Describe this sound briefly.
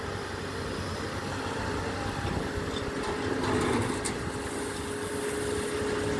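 Scrapyard material handler running steadily, its engine and hydraulics giving a constant drone with a steady whine. It is lowering a lifting magnet on chains onto scrap sheet metal, and there are several sharp metal clanks and knocks along the way.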